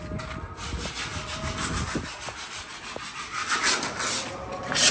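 Sandpaper rubbed by hand over a rusty steel door panel in quick back-and-forth strokes, scraping off the rust before primer. The strokes grow louder near the end.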